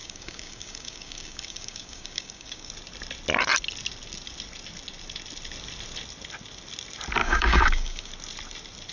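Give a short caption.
Underwater ambience during a spearfishing dive: a steady water hiss broken by several sharp clicks and knocks.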